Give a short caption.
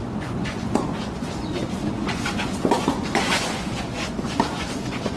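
Tennis balls struck by rackets and bouncing on an omni court during a doubles rally: a string of sharp pocks.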